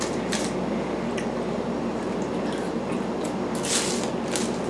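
Close-miked chewing of fast food: soft, wet mouth sounds with a few short crisp clicks, the strongest about four seconds in.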